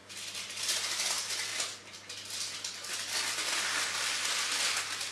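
Greaseproof baking paper rustling and crinkling as it is pulled and slid off a baking tray. It comes in two spells, a short one and then a longer one after a brief lull about one and a half seconds in.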